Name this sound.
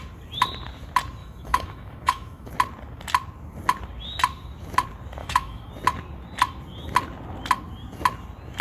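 metronome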